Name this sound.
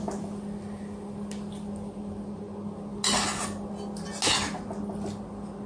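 spoon and pot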